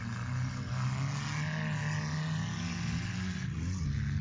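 Engines of old wreck-race cars running hard and revving, their pitch rising and falling as they race around a dirt track.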